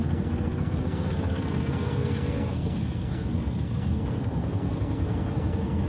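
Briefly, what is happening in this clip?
Engine of a moving auto-rickshaw (tempo) heard from on board, running continuously with its pitch drifting up and down as it changes speed, over steady road noise.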